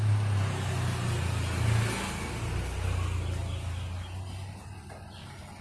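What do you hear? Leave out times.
A motor vehicle passing on the road.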